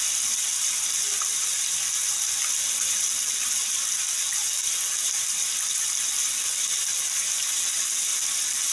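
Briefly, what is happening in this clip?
Chicken sizzling in oil on a flat griddle.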